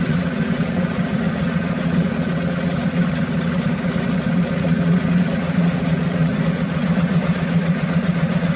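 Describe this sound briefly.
1974 Mercury 4 hp single-cylinder two-stroke outboard running steadily with its lower unit in a test barrel of water.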